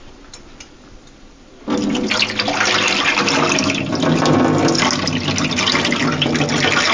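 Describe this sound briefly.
Water running and pouring into a stainless-steel kitchen sink while seeds are rinsed in a blender jar, with the chaff and soapy saponin water poured off.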